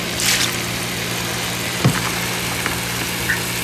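A steady low hum like a small motor running, with a faint brief rustle near the start and one short knock about two seconds in.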